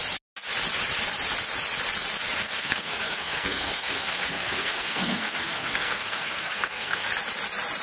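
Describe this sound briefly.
Wet tomato, ginger and green chilli paste sizzling loudly and steadily in hot oil with cumin seeds in a frying pan.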